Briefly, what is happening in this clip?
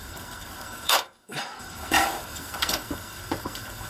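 Hand pop rivet gun setting rivets through sheet steel.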